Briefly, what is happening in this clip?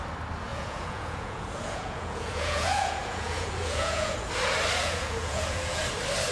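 Six-cell 5-inch FPV quadcopter with Emax 2306 motors and Gemfan Hurricane props flying: a motor-and-prop whine whose pitch keeps rising and falling with the throttle.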